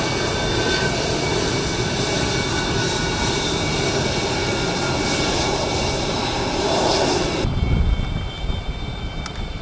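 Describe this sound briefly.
F-22 Raptor fighters' jet engines running on the ground: a steady, dense rush with a high whine.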